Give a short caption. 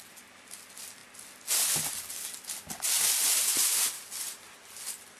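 Thin plastic shopping bag crinkling and rustling as a kitten dives into and tumbles about in it, in several loud bursts.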